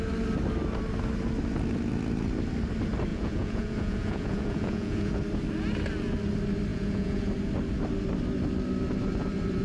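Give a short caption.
Motorcycle engine running at a steady speed under rushing wind noise.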